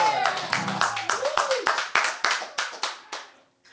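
A few people clapping unevenly, with a man screaming and whooping near the start over the last ring of an acoustic guitar chord; the claps thin out and stop shortly before the end.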